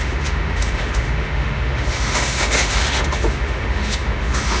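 Sheets of printed cardstock sliding and rustling against each other as they are turned over by hand, with several soft paper swishes.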